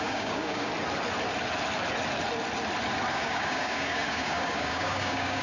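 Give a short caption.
Two drag-racing cars' engines running loud at the starting line.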